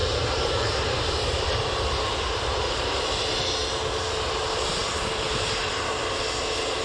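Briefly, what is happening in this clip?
Jet engines of an Airbus A320 airliner landing.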